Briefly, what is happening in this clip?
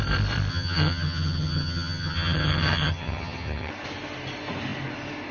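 Ultrasonic welding machine running.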